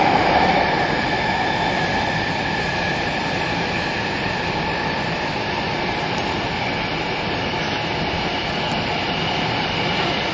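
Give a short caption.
Sakura-dori Line 6050-series subway train running at speed underground, heard from aboard: a steady rumble of wheels and running gear with a few steady high whining tones from the drive.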